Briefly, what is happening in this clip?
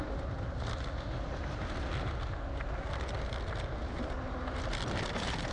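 Riding a bicycle in the rain: wind rushes over the microphone and the tyres hiss on the wet road. A steady hum slowly rises and falls in pitch.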